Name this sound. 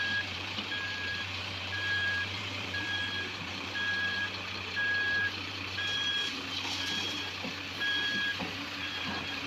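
reversing alarm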